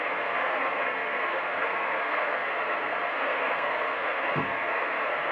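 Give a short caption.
Medium-wave AM radio receiver hiss: a steady band of static with faint steady whistles in it and no programme audible.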